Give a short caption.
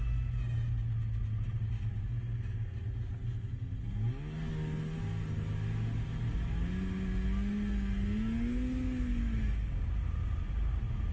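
Two-stroke snowmobile engine heard from the rider's seat while riding a trail.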